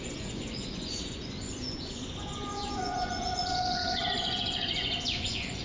Strzeszyn, bike road along Bogdanka stream - tree near horse riding club
while riding the bike a crackling tree caught my attention. it didn't crackle for long but I was able to records some neighing of the horses nearby as well as a few bikers as well as always intriguing bird chirps. another plane takes off from the airport 3km away and another train passes on the tracks about 500m away (sony d50)